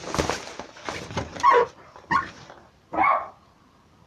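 Rustling and crackling, then a dog barking three short times, about half a second to a second apart.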